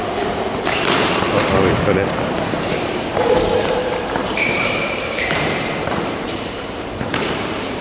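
Junior tennis rally: child-sized rackets striking a soft red mini-tennis ball, with the ball's bounces on the court, a sharp hit or bounce every second or two, over the murmur of voices in a large indoor hall.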